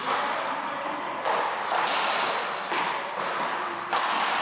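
Ball game in an indoor court: a ball struck sharply several times, about once a second, each hit echoing off the walls, with shoes squeaking on the floor between hits.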